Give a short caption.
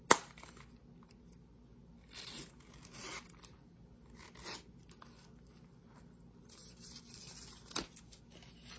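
A Tory Burch Kira chevron leather bi-fold wallet being handled.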